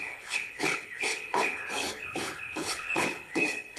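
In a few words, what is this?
spatula stirring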